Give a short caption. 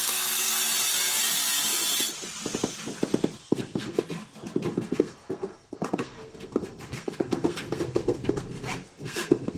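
A rubber mallet rapidly tapping a ceramic plank tile to bed it into the mortar.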